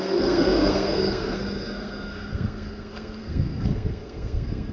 Soundscapes > Urban
Tampere tram recording
recording, Tampere, tram